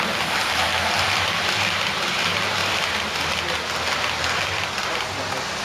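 Model passenger train rolling past close by: a dense rattle of small wheels clicking over the track, with a low motor hum underneath. It eases slightly near the end as the last cars go by.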